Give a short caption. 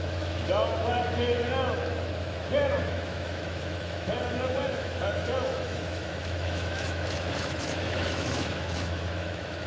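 Demolition derby cars' engines idling, a steady low drone.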